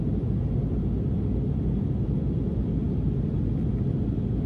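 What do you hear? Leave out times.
Steady, loud cabin drone of an Airbus A319 climbing after takeoff: engine and airflow noise, deep and unchanging.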